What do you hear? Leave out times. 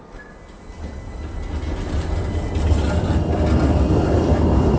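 Class 399 Citylink tram-train pulling away from a street stop, its running gear rumbling louder and louder as it gathers speed past.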